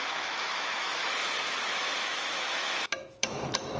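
Hand torch burning with a steady hiss as it heats a seized nut on a hydroboost unit to free it. About three seconds in the hiss stops, and a hammer starts striking a drift held against the nut: sharp ringing metal blows, about three a second.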